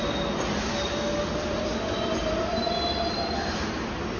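R188 subway train moving through the station: a steady rumble with a thin whine that rises slightly in pitch.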